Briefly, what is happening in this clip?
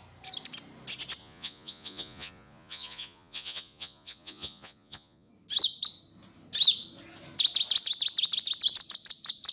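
Konin sunbird singing: rapid, high-pitched chirps and chittering trills in repeated bursts.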